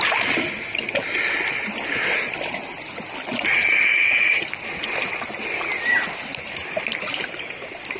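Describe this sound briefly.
Shallow sea water splashing and sloshing around a person wading through it.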